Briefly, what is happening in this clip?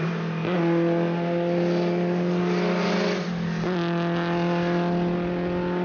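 Škoda 130 RS race car's four-cylinder engine held at high revs through the corners, its note stepping up and down several times with gear changes and throttle.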